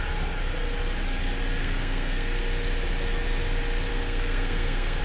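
A steady mechanical hum with an even hiss, holding level throughout.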